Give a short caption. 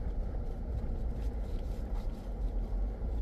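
Cabin noise of a 2021 Jeep Grand Cherokee Trailhawk driving on a dirt track: a steady low rumble of engine and all-terrain tyres, with a few clicks and knocks.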